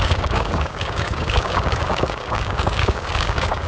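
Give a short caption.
Wind rushing over the microphone and the rattle of a bicycle rolling along a road, with frequent small knocks.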